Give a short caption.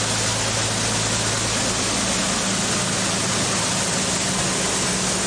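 Grain augers and a combine running, with a steady rush of grain being unloaded into a pit and carried up into a silo.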